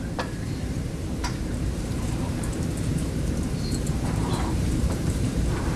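Low steady rumble of room background noise, with a few faint clicks in the first couple of seconds.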